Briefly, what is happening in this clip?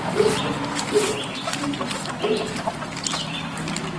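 Backyard hens clucking.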